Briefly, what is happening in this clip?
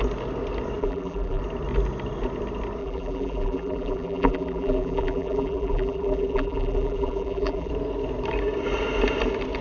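A bicycle rolling along a concrete sidewalk, heard from a camera mounted on the bike: a steady rumble of tyres and road with many small clicks and rattles, and a few sharper knocks, as it runs over the cracks and joints in the pavement.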